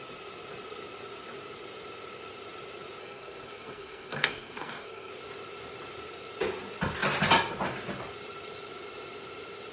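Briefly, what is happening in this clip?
Dishes and kitchen utensils clattering now and then over a steady hum.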